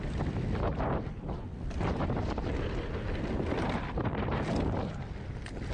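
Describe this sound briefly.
Wind rushing over the microphone of a mountain bike rider in motion on a dirt trail, with scattered rattling knocks from the bike over rough ground.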